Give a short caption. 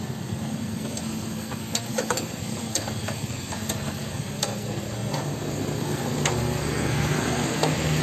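A steady low mechanical hum under an even hiss, with scattered light clicks and knocks.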